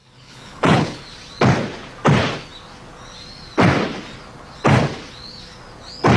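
Six heavy thuds of martial-arts blows landing, at uneven intervals, each ringing out briefly, with faint bird chirps between them.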